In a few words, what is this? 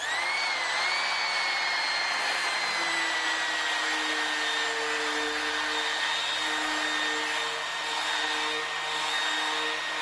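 orbital sander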